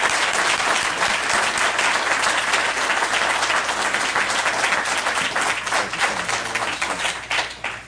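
Audience applauding: a dense patter of many hands clapping that thins out and fades away near the end.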